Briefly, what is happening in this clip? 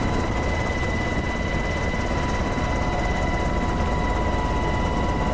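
Helicopter heard from inside its open-door cabin: a steady rotor and engine din with a constant high whine over a deep rumble.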